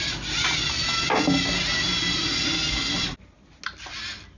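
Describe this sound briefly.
LEGO Mindstorms robot's electric motors and plastic gears whining as it drives and works its attachments. The whine stops and starts several times, with a few sharp knocks of parts striking.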